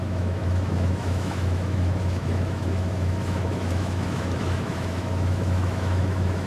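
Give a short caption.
Speed boat engine running steadily under way, a constant low drone, with water rushing past the hull and wind buffeting the microphone.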